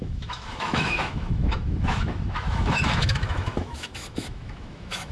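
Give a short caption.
1930 Ford Model AA four-cylinder engine firing unevenly on starting fluid.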